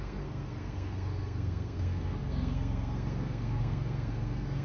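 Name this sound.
rumble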